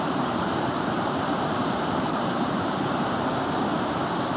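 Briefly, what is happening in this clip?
Fukuroda Falls, a large tiered waterfall, rushing in a steady, loud roar of falling water.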